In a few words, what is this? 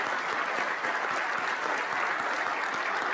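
applause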